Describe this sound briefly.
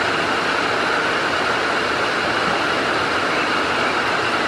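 Steady, even rushing of heavy rain and running water.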